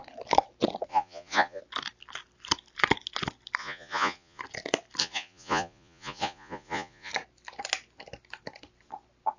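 Labrador retriever crunching and chewing a dried shark-cartilage treat close to the microphone: a dense run of sharp cracks that thins out to a few scattered crunches in the last couple of seconds.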